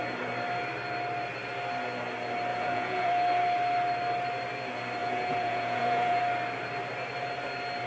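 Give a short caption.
Cordless stick vacuum running while it is pushed back and forth over a rug: a steady motor hum and airflow with a strong high whine, growing a little louder a few times with the strokes.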